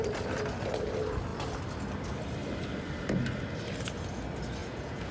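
A bunch of keys jangling, with a single sharp click about three seconds in.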